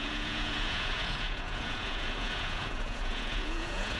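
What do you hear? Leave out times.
KTM 250 XC-W two-stroke engine being ridden on a dirt trail, its revs rising and falling with the throttle, with wind rushing over the helmet-camera microphone.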